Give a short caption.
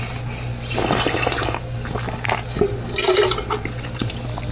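A taster slurping a mouthful of red wine, drawing air through it in two hissing slurps.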